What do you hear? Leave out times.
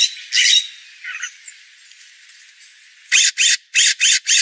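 Jays giving short, harsh calls in quick runs of two to six, five runs in all, with a faint hiss between.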